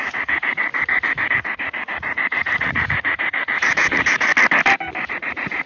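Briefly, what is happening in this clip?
P-SB7 spirit box sweeping the radio band, played through a JBL portable speaker.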